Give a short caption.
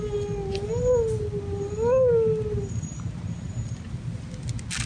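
A toddler's wordless vocalizing.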